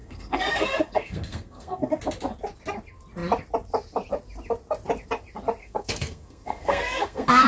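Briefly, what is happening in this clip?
Domestic hens clucking now and then and pecking at a watermelon, with short sharp taps.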